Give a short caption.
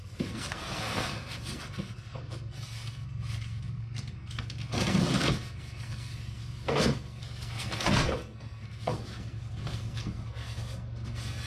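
Cardboard box and styrofoam packing being handled and pulled apart by hand: a run of scrapes, rubs and knocks.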